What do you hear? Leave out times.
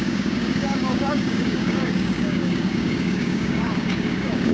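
Inline-four superbike engines with full aftermarket exhausts idling steadily while warming up.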